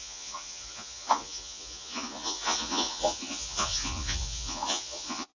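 A spatula stirring and scraping grated onion, ginger and garlic around a kadai of hot oil over a faint sizzle. A sharp knock about a second in, then a run of irregular scraping strokes from about one and a half seconds in, cut off abruptly just before the end.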